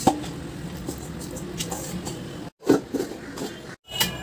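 Dough being handled in a stainless steel bowl: soft rubbing with a few sharp taps and knocks, the loudest about three seconds in, over a steady low hum. The sound cuts out briefly twice.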